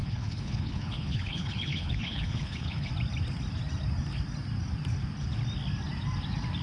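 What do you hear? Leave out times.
Outdoor field ambience: a steady low rumble of wind on the microphone.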